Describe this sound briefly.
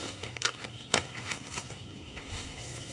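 Dry bamboo leaves and twigs crackling and snapping underfoot and under hand as a bamboo shoot is dug out of the leaf litter.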